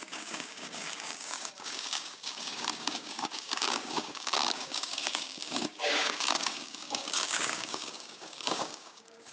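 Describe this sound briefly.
Plastic bubble wrap crinkling and rustling as hands handle it, a dense run of small crackles.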